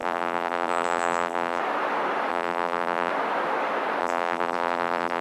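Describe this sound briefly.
Steady rushing of a river's flowing water, without change in level, with a couple of faint, high bird chirps.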